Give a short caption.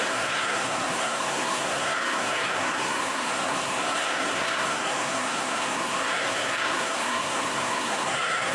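Daewoo ACE-H100 horizontal machining center running a short program. A steady whine comes from the turning spindle and drives.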